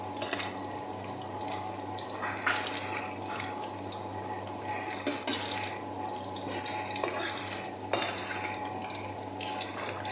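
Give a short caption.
Zucchini, carrot and squash slices frying in a pan of hot oil: a steady sizzle, with a few short taps and scrapes of a metal spoon against the pan.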